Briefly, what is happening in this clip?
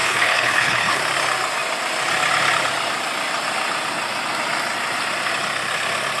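Ford Ranger Raptor pickup's engine running at low speed as the truck drives slowly past and away, a steady low hum over a steady hiss.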